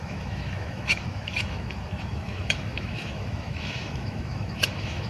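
A knife blade whittling a thin wooden stick into a trap trigger, with a few sharp snicks of the blade cutting the wood at irregular times, over a steady low rumble.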